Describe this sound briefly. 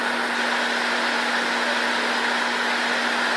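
Steady fan noise: an even hiss with a constant low hum, unchanging throughout.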